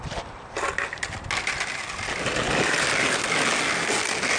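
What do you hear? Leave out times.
Skateboard wheels rolling over rough asphalt.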